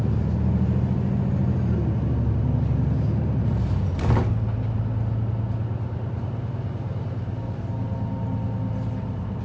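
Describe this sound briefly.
Interior running sound of an Isuzu Erga QKG-LV234L3 city bus, its four-cylinder turbodiesel engine.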